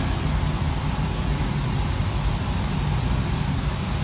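Steady background hiss and low hum of room tone, with no distinct sounds standing out.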